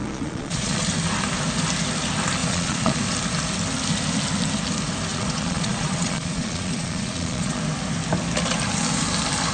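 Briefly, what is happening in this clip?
Onions, chillies and baby tomatoes frying and sizzling in a non-stick pan, stirred with a wooden spatula that scrapes lightly now and then.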